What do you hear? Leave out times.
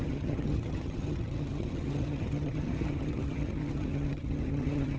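Kawasaki Ninja 250 parallel-twin engine cruising on the move, with heavy wind rush over the microphone.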